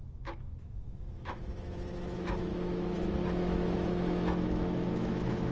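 A clock ticking about once a second. A steady hum fades in behind it from about two seconds in.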